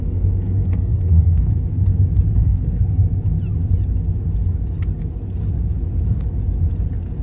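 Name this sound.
car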